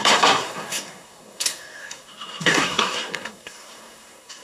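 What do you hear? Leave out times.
Granite chinchilla slabs being lifted and set down on a metal cage shelf, clacking and knocking against the shelf and wire bars in several short bursts of clatter.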